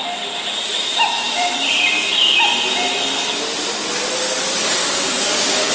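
Keihan 2200-series electric train pulling away from the platform, its traction motors whining and slowly rising in pitch from about halfway through as it gathers speed, over the noise of the moving cars.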